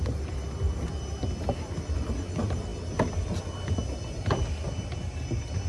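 Footsteps on a wooden boardwalk, irregular knocks every second or so, over a steady low rumble.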